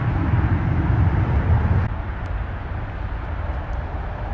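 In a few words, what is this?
jet airliner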